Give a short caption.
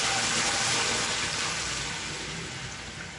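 Hot tempering oil in a kadai hissing loudly as cooked moong dal sambar is poured in.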